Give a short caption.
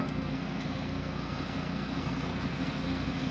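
Excavator's diesel engine running steadily, holding an even pitch throughout.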